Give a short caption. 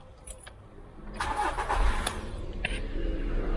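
A few clicks and rattles.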